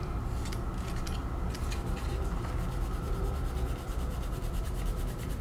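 Hand sanding of a painted plastic model car body with a fine abrasive, in quick short strokes that smooth micro scratches out of the paint.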